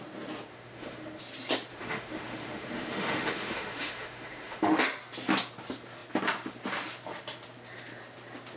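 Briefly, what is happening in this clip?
Small objects knocking and clattering as items dropped on the floor are picked up, with handling and rustling between the knocks.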